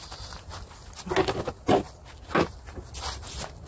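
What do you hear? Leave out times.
Footsteps crunching through dry leaf litter close to the microphone.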